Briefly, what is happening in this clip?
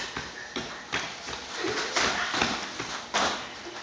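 Children's bare feet thudding and shuffling on foam martial-arts mats as they dodge sideways.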